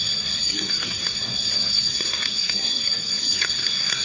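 Steady high-pitched chorus of insects in the riverside trees, several shrill tones held without a break, over a low rushing haze of the river, with scattered faint ticks.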